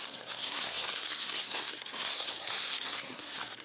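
Paper burger wrapper crinkling and rustling close to the microphone, a dense run of crackles as it is handled and folded.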